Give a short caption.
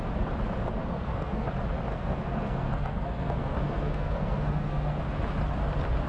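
Pickup truck driving along a gravel road: a steady engine and road rumble, with wind buffeting the microphone.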